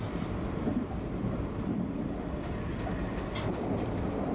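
Passenger train carriage running at speed, heard from inside: a loud, steady rumble of the wheels on the track, with one brief sharp click about three and a half seconds in.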